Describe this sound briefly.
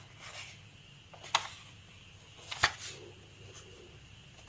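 Plastic case of a Brother PT-H110 label maker being pried apart by hand: scattered sharp clicks and cracks as the snap-fit clips of the back shell let go.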